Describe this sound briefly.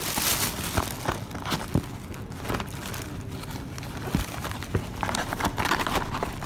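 Thin clear plastic carrier bag crinkling and rustling as it is handled, in several bouts with quieter gaps between them, along with scattered sharp clicks of fingers and the paper takeaway box knocking against it.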